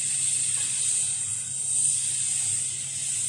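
LXSHOW hybrid laser cutter's CO2 cutting head cutting thin wood sheet: a steady high hiss of air blowing through the nozzle, with a low machine hum beneath it.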